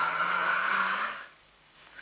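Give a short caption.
A woman breathing heavily in a slow, deep rhythm as she sinks into a séance trance.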